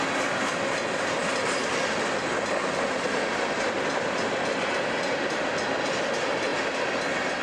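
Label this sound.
freight train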